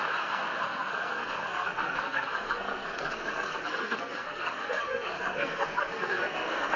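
Audience laughing steadily in response to a stand-up comedian's punchline.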